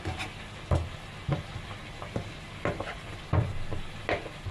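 Kitchen knife dicing soft cheese on a plastic cutting board: irregular sharp taps as the blade strikes the board, coming more often and louder in the second half. A faint sizzle from a frying pan sits underneath.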